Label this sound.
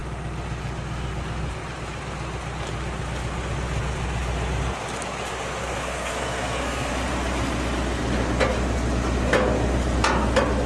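truck engine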